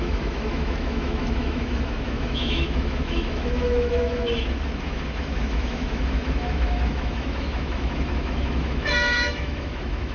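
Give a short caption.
Steady low rumble of street traffic.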